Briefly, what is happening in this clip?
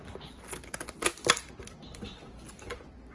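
Label being torn and peeled off a plastic water bottle.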